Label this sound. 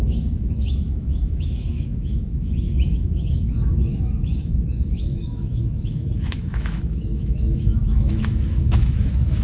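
bird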